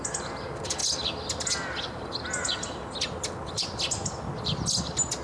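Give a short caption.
Eurasian tree sparrows chirping: a constant stream of short, high chirps with softer, lower warbling notes now and then.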